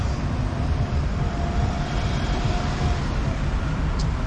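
City street traffic: buses and cars driving through a busy junction, a steady low rumble, with a faint whine for a couple of seconds in the middle.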